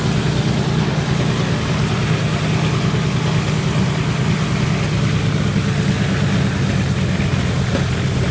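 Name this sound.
aircraft engine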